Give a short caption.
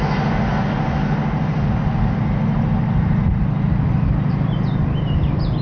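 Class 68 diesel-hauled passenger train moving away: a steady low rumble of wheels and locomotive.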